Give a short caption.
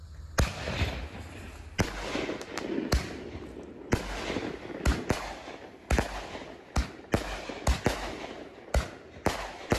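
Consumer aerial firework shells fired one after another from a fused rack: a rapid series of about twenty sharp bangs, as shells launch and break overhead, with crackling between them.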